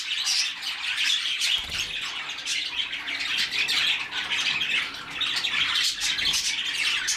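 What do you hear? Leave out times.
A cage of budgerigars chattering: a dense, unbroken mix of warbles, chirps and squawks from several birds at once.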